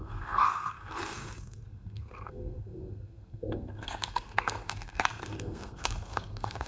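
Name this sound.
zipper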